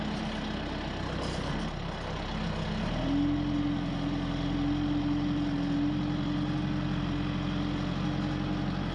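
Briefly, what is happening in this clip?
Kubota M6060 tractor's four-cylinder diesel engine running steadily while the loader works.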